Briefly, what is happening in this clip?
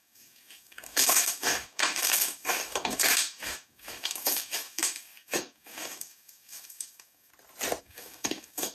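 Slime being squeezed and kneaded by hand, giving runs of irregular wet crackles and pops.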